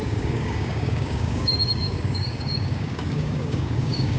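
Engines of small motorcycles and three-wheeled mototaxis running as they pass slowly along a dirt road, with a few short high-pitched squeaks about two seconds in.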